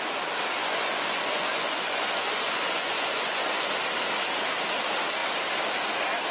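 Waterfall cascading down rock steps: a steady rush of falling water.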